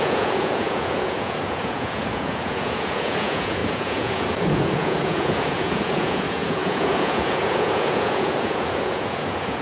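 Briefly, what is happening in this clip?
Cyclone storm.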